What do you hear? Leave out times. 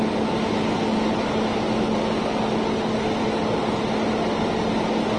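Passing coaches of a departing Indian Railways express train, rolling slowly by with the steady hum of the AC coaches' air-conditioning units: an even rushing noise with a constant low drone and no distinct wheel clicks.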